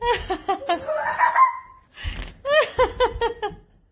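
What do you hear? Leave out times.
Excited screaming and laughter in quick high-pitched pulses.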